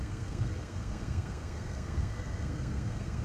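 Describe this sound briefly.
Steady rush of air past the cockpit of an ultralight sailplane in gliding flight, heavy and deep, with a faint high tone drifting in pitch now and then.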